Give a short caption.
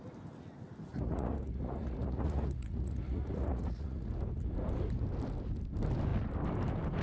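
Strong wind buffeting the camera microphone in a snowstorm, a loud, uneven rumble.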